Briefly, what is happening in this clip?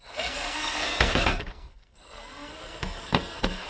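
Cordless drill driving the door-handle screws into a plastic resin shed door, in two runs with the motor pitch rising and falling.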